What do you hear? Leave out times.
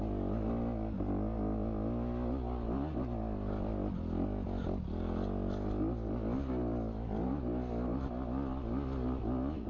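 Honda dirt bike engine running hard up a steep trail, revs rising and falling continuously as the throttle works.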